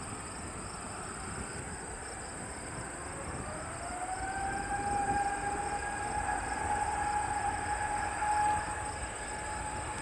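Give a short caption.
Airbus A350-900's Rolls-Royce Trent XWB turbofans spooling up to takeoff power.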